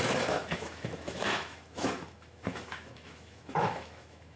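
Bubble wrap and a cardboard box being handled: several short rustles and soft knocks with quiet gaps between, the loudest about one and a half seconds in and again near the end.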